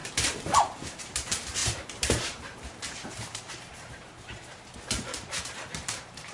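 Samoyed puppies at play: claws clicking and scrabbling on a hardwood floor, with a short, high, falling yelp from a puppy about half a second in and a thump a moment later.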